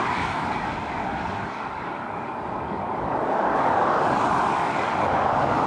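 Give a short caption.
Highway traffic going by close at hand: a steady tyre and engine noise.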